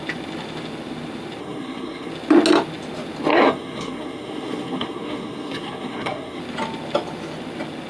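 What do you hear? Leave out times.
Scattered small clicks and knocks of hands working an outlet's wires and screw terminals and fitting it into a metal box, about a dozen over half a minute.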